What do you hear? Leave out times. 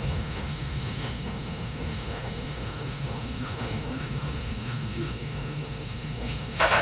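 Steady high-pitched insect chorus fading in after a moment of silence and holding without a break, over a low outdoor rumble.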